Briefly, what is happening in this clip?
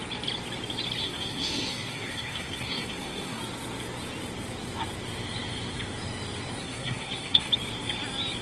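Many birds calling: scattered chirps, trills and short whistles from several birds, over a faint steady insect hum.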